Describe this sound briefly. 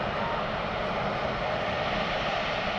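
Airbus A350-941 airliner's Rolls-Royce Trent XWB jet engines running steadily, a continuous loud rush of jet noise that holds at an even level with no clear rise or fall.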